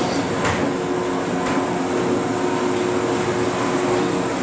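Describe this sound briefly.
Izukyu 2100 series electric train, heard steadily running and humming.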